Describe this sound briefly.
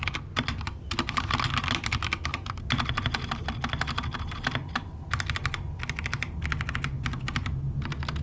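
Typing on mechanical keyboards.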